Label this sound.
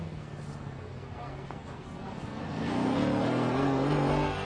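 car engine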